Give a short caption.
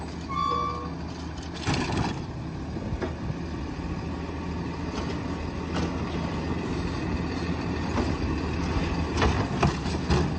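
Diesel engine of a Kenworth garbage truck with a Curbtender automated side-loader body running steadily as the truck works its route and the hydraulic arm lifts a cart.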